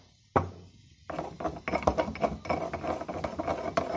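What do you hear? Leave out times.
Stone pestle grinding garlic and spices in a volcanic-stone molcajete.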